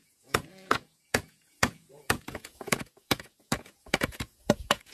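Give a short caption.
Bamboo being chopped with a blade.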